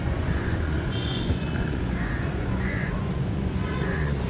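Street background noise: a steady low rumble, with short high-pitched calls repeating every half second to a second and one higher call about a second in.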